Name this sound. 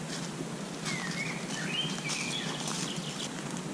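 birds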